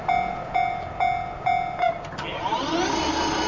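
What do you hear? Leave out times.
Japanese railway level-crossing warning bell ringing in quick, even pulses while JR electric commuter trains run past.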